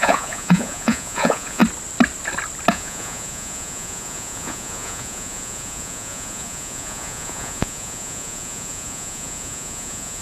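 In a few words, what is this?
insects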